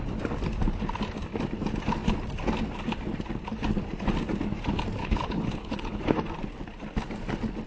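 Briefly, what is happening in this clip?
Mountain bike clattering and rattling over rock and loose stones on a steep descent: tyres knocking on rock steps, with chain and suspension rattle in irregular, rapid knocks.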